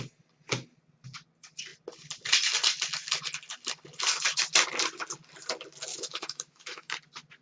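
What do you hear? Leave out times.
Trading cards being flicked through and slid against one another in the hands.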